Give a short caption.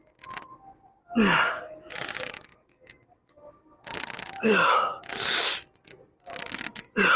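A man's forceful breathing through a set of dumbbell rear delt flies.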